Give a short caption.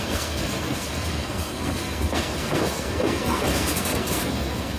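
Freight train of tank cars and covered hoppers passing close by: steel wheels clacking repeatedly over the rail joints as the trucks go by, over a steady low rumble.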